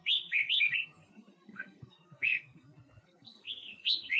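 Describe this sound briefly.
Red-whiskered bulbul singing in short, quick, repeated chirping phrases.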